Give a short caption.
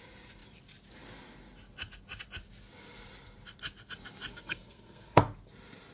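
Small clicks, taps and rubbing of a Briggs & Stratton push-to-prime carburettor's plastic parts being handled and fitted together by hand.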